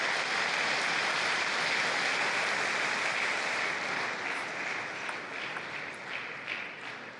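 Crowd applauding in an arena after a point in a table tennis match: steady clapping that fades away over the last few seconds. A few light taps follow near the end.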